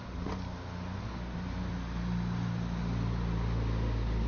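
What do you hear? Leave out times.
An engine running.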